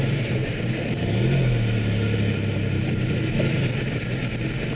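DeLorean DMC-12's V6 engine running steadily at low speed, with a brief slight rise in pitch about one and a half seconds in.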